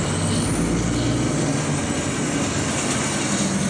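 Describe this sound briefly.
Heavy diesel trucks driving past close by, their engines rising in pitch in steps as they pull away through the gears.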